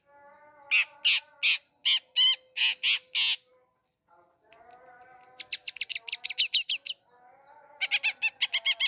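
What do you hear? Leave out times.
Long-tailed shrike (cendet) singing.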